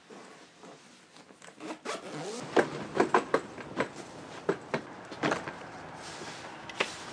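A suitcase being zipped shut in short pulls. Then, about two and a half seconds in, a run of loud, irregular knocks as a wheeled suitcase is bumped down wooden porch steps, with footsteps.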